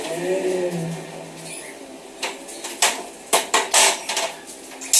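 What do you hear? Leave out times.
Metal drywall studs being handled and fitted into a steel frame: scattered sharp metallic clanks and taps, some ringing briefly.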